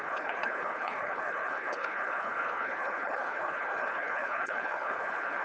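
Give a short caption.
A few sharp taps, typical of a great spotted woodpecker pecking at suet in a wire cage.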